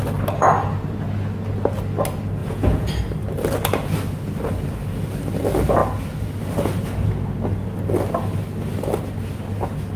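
Kitchen knife cutting soaked glass noodles on a plastic cutting board: irregular short knocks of the blade striking the board, about one every half second, the loudest about half a second in.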